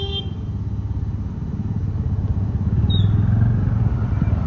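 A motor engine running with a low, fast pulsing, growing louder over the first few seconds. Two short high chirps sound over it, one near the start and one about three seconds in.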